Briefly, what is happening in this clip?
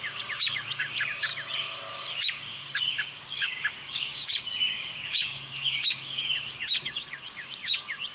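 Small wild birds chirping and calling.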